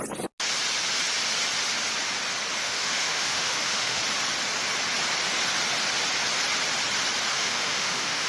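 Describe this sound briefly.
Torrential rain pouring down as a loud, steady hiss.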